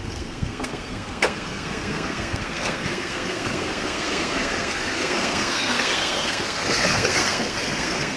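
Seawater surging and washing through a narrow rock channel, building to a louder rush about six and a half seconds in. A single sharp click about a second in.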